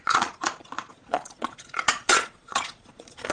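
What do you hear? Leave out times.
Pieces of unglazed clay pot being bitten and chewed: a steady run of sharp, crackly crunches.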